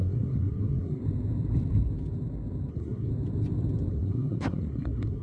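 Steady low rumble of a car driving along the road, with a single sharp click about four and a half seconds in.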